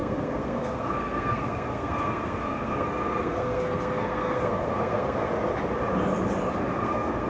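Alstom MOVIA R151 metro train with SiC-VVVF traction running, heard from inside the carriage. A steady rumble carries steady whining tones, and it grows a little louder over the last second or two.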